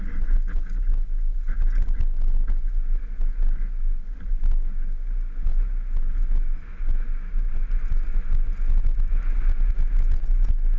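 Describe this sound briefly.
Wind buffeting a GoPro's microphone during a fast downhill mountain-bike run, with the rattle and knocks of the bike and its tyres on a rough dirt trail.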